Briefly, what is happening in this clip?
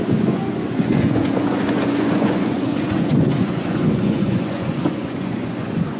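Wind buffeting the microphone over water rushing and splashing against the hulls of a sailing catamaran under way.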